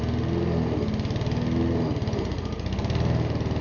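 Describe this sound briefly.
Honda HR173 petrol rotary lawnmower's engine running steadily as it is pushed through the grass, cutting.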